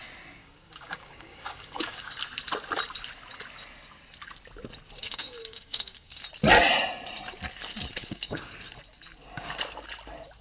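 A dog wading and nosing about in shallow lake water at the shore: irregular small splashes and sloshing, with a louder burst a little past the middle.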